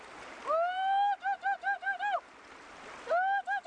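A bird calling loudly, three times: each call is a rising note held briefly, then a quick run of three to five short, even notes. A river's steady rush of water runs underneath.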